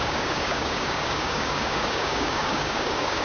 Władysława Łokietka, Gorzów Wielkopolski, Polska - Kłodawka river.
Little cascade on the Kłodawka river.
województwo lubuskie, Polska, 15 February 2020, ~13:00